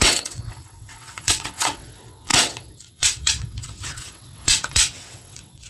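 Hand-held plastic toy gun's mechanism snapping sharply as it is worked, about eight hard clicks, mostly in close pairs.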